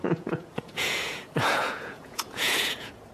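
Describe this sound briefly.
Goats snuffling and breathing hard close to the microphone while eating from a hand, in several breathy hissing bursts.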